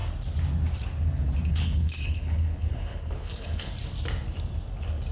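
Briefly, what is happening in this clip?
A man eating biryani rice and a grilled chicken drumstick by hand: chewing and mouth sounds in a run of short crackles, with the metal jewellery on his hands and wrists clinking as he eats.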